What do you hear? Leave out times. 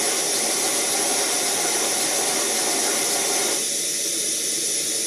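A 5-inch gauge live steam model locomotive running on its stand with a steady steam hiss.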